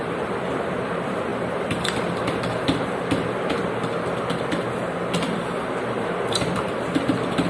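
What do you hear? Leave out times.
Irregular keystrokes on a computer keyboard.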